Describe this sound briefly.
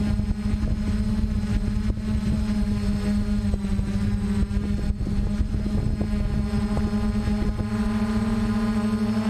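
DJI F450 quadcopter's four electric motors and propellers running with a steady multi-tone whine, heard close up from the camera mounted on the craft.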